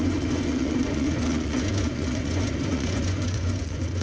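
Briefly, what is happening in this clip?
Dirt-track race car's engine running steadily at low revs, heard from inside the cockpit as the car rolls along at low speed.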